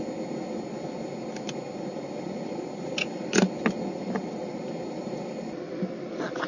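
A few light clicks and small metallic taps from handling wire and small tools at the workbench during soldering, the loudest a little past halfway, over a steady low hiss.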